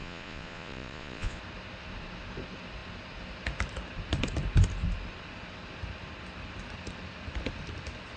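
Computer keyboard typing: scattered keystroke clicks, a quick burst of keys with one heavier thump about halfway through, then a few more taps, over a steady faint hiss.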